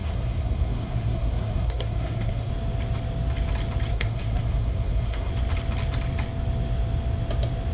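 Scattered clicks and scroll-wheel ticks from a computer mouse as files are scrolled through and selected, with a run of quick ticks in the middle, over a steady low hum.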